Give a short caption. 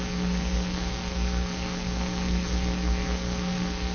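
Steady electrical mains hum, a low buzz with several even overtones, over a layer of hiss.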